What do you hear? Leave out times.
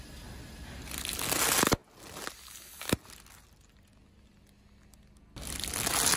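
A car tyre rolling over small objects on asphalt, crushing plastic toys and packets. There are four separate stretches of crackling and crunching.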